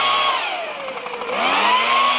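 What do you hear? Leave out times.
Handheld leaf blower running steadily at high speed.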